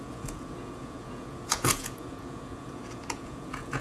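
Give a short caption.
Scattered small clicks and ticks as plastic opening picks and a pry tool work around the edge of an iPad's cracked glass digitizer, lifting it from its adhesive. A steady background hum runs underneath.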